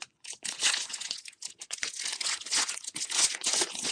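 Foil wrapper of a trading-card pack crinkling and tearing as hands rip it open: a dense run of sharp crackles.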